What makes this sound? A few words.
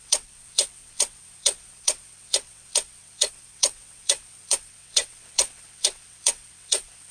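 clock ticking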